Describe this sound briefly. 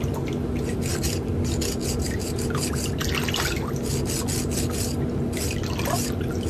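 A steady hum with a fixed low pitch, like a running motor.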